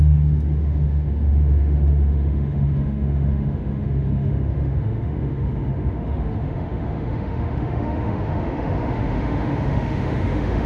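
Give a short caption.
Steady low hum of vehicle engines nearby.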